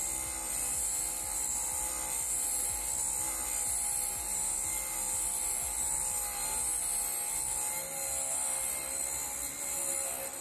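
FABTEC MR-13A drill-bit sharpener running, its grinding wheel taking metal off the point of an 8 mm twist drill as the chuck is turned in the sharpening port: a steady motor whine under a high grinding hiss. The hiss lasts while the wheel is still removing metal, and it breaks off near the end as the drill is pulled out.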